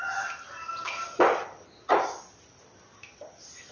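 Water poured from a plastic cup into coconut milk in a metal pan, a faint trickle in the first second. Then two short knocks, about two-thirds of a second apart.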